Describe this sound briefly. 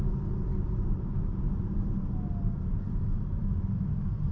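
Inside the cabin of a DS 4 E-Tense 225 plug-in hybrid on the move: steady low road and tyre rumble.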